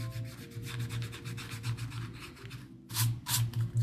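Eraser rubbing out a pencil sketch on sketchbook paper in quick back-and-forth scrubbing strokes, harder strokes about three seconds in.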